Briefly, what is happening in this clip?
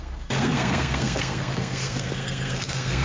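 Off-road 4x4's engine running low.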